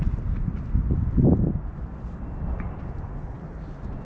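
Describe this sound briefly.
Wind buffeting the camera microphone: an uneven, gusting low rumble.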